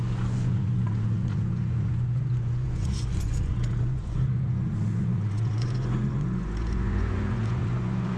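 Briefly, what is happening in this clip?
Abarth 595's 1.4-litre turbocharged four-cylinder engine heard from inside the cabin as the car drives off and picks up speed. The engine note climbs and drops back several times through the gear changes.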